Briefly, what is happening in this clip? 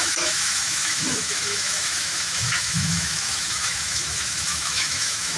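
Bottle gourd and potato pieces sizzling in oil in a kadai, stirred with a steel spatula that scrapes and taps against the pan many times.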